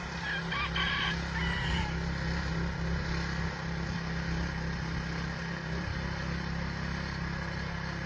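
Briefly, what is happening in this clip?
Rear-tine garden tiller's gasoline engine running steadily as its tines churn the soil.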